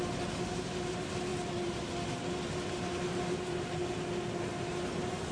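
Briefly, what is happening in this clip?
Self-propelled Claas forage harvester chopping maize at work: a steady whine over the machine's running and chopping noise.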